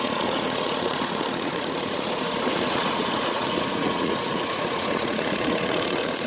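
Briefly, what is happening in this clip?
Engine and propeller of a paramotor trike running at high power through takeoff and climb-out.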